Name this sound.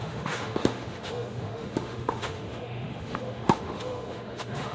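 tennis ball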